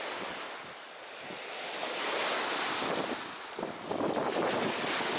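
Small waves washing onto a sandy, pebbly shore, swelling about two seconds in and again about four seconds in, with wind buffeting the microphone.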